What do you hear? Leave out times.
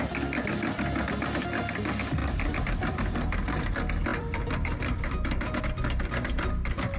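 Hand-pushed rolling maize planter clicking rapidly and regularly as its spiked drum wheel turns over the soil and works the seed-metering mechanism.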